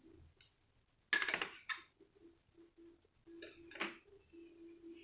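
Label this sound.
spoon and bowl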